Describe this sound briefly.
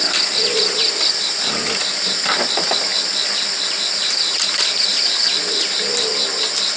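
Steady high-pitched insect trill, pulsing quickly, with rustling of dry palm-leaf thatch and a few light clicks and knocks as the leaves are tied onto bamboo battens.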